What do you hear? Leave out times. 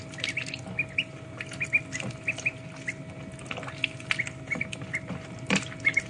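Ducklings peeping in short, high calls while paddling and dabbling in a shallow tray of water, with small splashes, drips and knocks scattered through.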